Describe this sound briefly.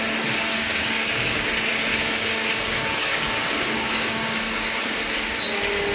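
Steady whirring hiss of running industrial machinery with a constant low hum.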